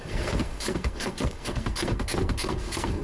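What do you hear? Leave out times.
VW T6 passenger seat's height-adjust pump lever being worked to lower the seat.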